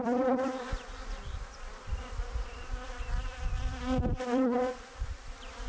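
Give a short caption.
Honeybees buzzing loudly around an opened hive, single bees swooping close past with a buzz that rises and falls in pitch. A few sharp knocks come through along the way.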